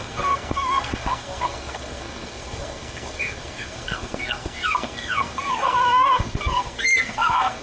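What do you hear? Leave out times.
A Boston Terrier puppy whimpering and whining in a string of short, high-pitched cries that often slide down in pitch.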